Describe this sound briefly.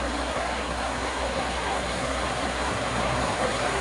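KiHa 47 diesel railcars pulling slowly into a station, the diesel engine and wheels running under a steady rumble.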